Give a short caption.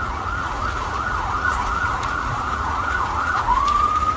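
Emergency vehicle siren wailing.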